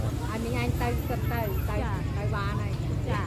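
Voices talking close by over a steady low rumble of traffic and motorbike engines in a busy street market.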